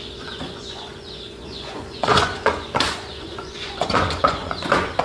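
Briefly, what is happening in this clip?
Gloved hands working inside a metal plug-in circuit breaker panel.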